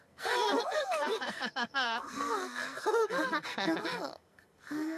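Several Teletubby character voices making overlapping wordless exclamations and babble, with pitch swooping up and down. They fall silent about four and a half seconds in, before one short sound near the end.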